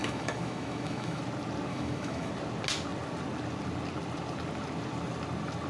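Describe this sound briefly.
Chicken and pork pieces simmering in their juices in a large pot, a steady bubbling hiss.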